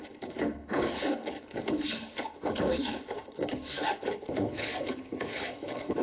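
Hand-operated hydraulic pressure test pump worked by its lever, a repeated noisy mechanical stroke about once a second. The pump is raising a water pipework system to its 4.5 bar test pressure.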